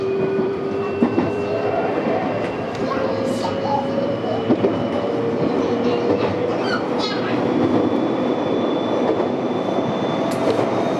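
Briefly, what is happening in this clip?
JR West 223 series electric train running, heard from just behind the driver's cab: a steady rumble of wheels on rail with a motor whine that slowly rises in pitch, and occasional short clicks from the track.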